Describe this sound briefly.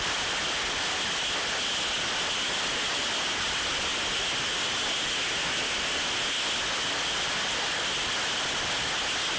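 Wind rushing over the microphone of a camera on a motorcycle at motorway speed: a loud, steady hiss with no engine note standing out.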